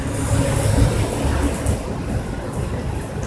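Steady low outdoor rumble with no distinct event.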